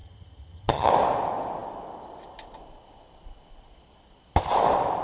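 Two gunshots about four seconds apart, each a sharp crack that rings out in a long echoing tail.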